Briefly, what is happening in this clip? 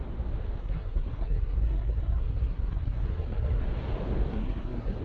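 Sea surf breaking and washing up a shingle beach, with wind buffeting the microphone in a low rumble.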